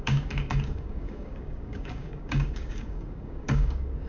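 Computer keyboard keys being typed in short bursts: three quick keystrokes shortly after the start, two more in the middle, and a single louder keystroke near the end.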